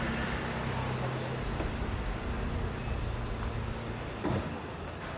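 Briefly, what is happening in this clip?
Steady low hum of vehicle traffic on a city street.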